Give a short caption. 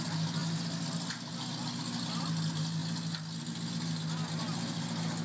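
Chevrolet LS3 V8 in a BMW E30 M3 drift car running steadily at idle.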